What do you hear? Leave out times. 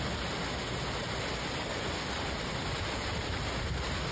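Hail pelting down steadily, a dense even hiss of stones striking leaves and the ground.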